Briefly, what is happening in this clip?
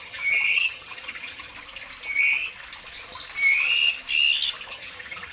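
Young caged songbird calling.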